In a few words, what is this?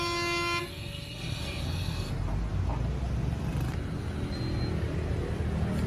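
car horn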